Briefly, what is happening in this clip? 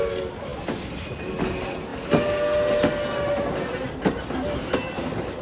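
Strasburg Rail Road steam locomotive pulling out of the station.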